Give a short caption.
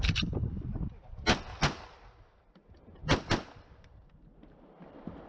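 Shot timer start beep, a short steady tone.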